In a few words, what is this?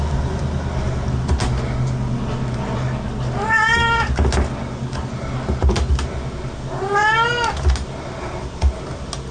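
cat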